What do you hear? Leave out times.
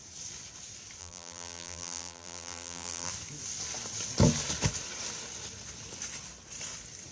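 Wooden poles dropped onto dry ground.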